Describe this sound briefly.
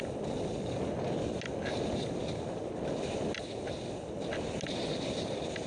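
Backcountry skis hissing steadily as they slide down a packed-snow trail.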